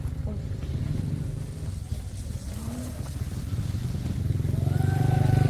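Motorcycle engine running, with a steady low pulse that grows louder near the end.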